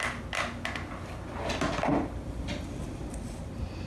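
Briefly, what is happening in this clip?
A run of light, irregular clicks and taps from craft materials being handled on a wooden table.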